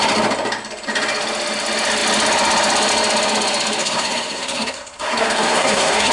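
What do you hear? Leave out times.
A gouge cutting into a spinning hackberry bowl blank on a wood lathe while the inside is hollowed out: a continuous rough shearing noise of the tool taking off shavings. It is broken by several short pauses as the tool is drawn back between cuts.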